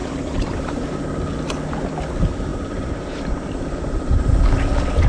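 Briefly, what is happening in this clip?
Small waves lapping and washing against shoreline rocks, with gusts of wind buffeting the microphone.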